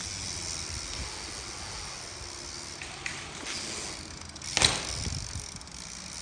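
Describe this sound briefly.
BMX bikes rolling over dirt and concrete, tyres rumbling steadily with two louder swells.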